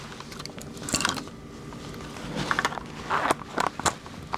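Small clicks, taps and scrapes of plastic and metal parts being handled and fitted into a Prusa XL Nextruder extruder assembly, with a small screwdriver working in it. The sounds come in short, irregular bunches.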